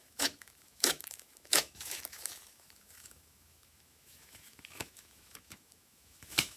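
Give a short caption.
Glossy slime being squeezed, folded and stretched by hand, giving irregular sticky pops and crackles, some single and some in quick clusters, with brief pauses between handfuls.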